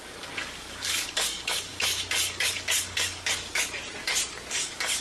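Pump top of a bottle of leave-in conditioner pressed again and again with a thumb, a quick run of short clicks, about three or four a second, starting about half a second in.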